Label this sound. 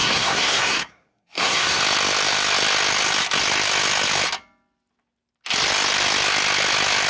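impact wrench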